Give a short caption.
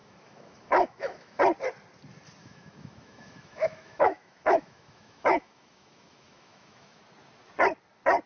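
A dog barking while playing: short, sharp barks in quick runs.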